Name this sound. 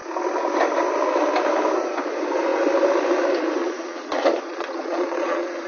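backhoe loader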